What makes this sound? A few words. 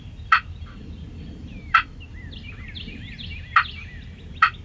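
turkey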